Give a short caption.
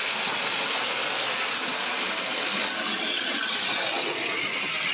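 Tri-ang model electric locomotive running along the track: a steady whirring rattle of its motor and wheels on the metal rails.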